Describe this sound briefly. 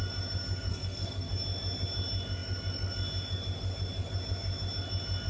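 Train locomotive running, heard from inside the driver's cab: a steady low drone with a fast, regular pulse and a few faint, steady high whines above it.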